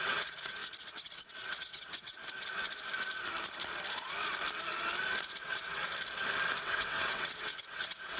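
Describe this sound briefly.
Radio-controlled crawler driving over rough ground, heard from on board: a wavering motor and gear whine over constant rattling and clattering of the chassis and tyres.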